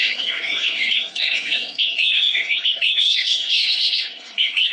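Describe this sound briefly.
Several caged red-whiskered bulbuls singing at once, their short, bright phrases overlapping with barely a pause, over a faint steady hum.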